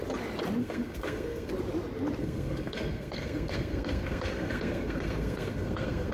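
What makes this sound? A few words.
footsteps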